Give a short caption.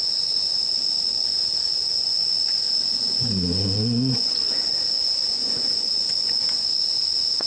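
A steady, unbroken high-pitched chorus of night-singing insects.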